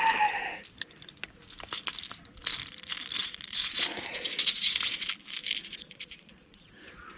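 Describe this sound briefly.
A small largemouth bass splashing as it is swung out of the water into a kayak.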